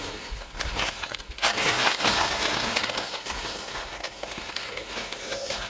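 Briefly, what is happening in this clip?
Rottweiler–Australian Shepherd mix puppies scrambling over newspaper bedding.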